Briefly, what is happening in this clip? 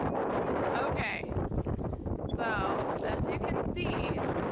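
Strong gusty wind buffeting the microphone: a loud, constant rush that swamps almost everything else.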